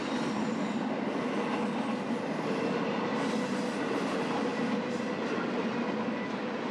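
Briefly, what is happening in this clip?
Long BNSF intermodal freight train rolling past: a steady rumble and rattle of steel wheels on rail.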